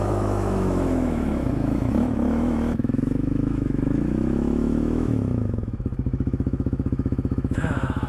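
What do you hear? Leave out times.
Yamaha Raptor 700R quad's single-cylinder four-stroke engine running under changing throttle, its pitch rising and falling.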